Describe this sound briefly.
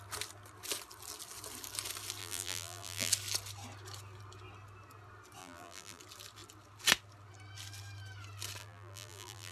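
Plastic mailer bag and bubble wrap handled and pulled open by hand, irregular crinkling and tearing rustles.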